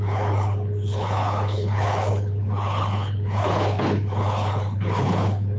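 A man breathing hard in time with leg-press reps, a forceful breath about every second, over a steady low hum.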